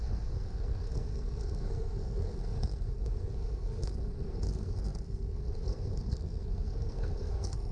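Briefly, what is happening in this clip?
Wind buffeting an action camera's microphone on a road bike at racing speed, a loud, steady low rumble mixed with tyre noise on asphalt, with a few sharp clicks scattered through it.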